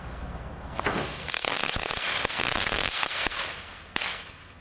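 Pyrotrade Feuerball crackling ground firework going off: a steady hiss, then about a second in a dense crackling of many sharp pops lasting some two and a half seconds, very strong, almost a double crackling, before it thins out, with one last sharp crack near the end.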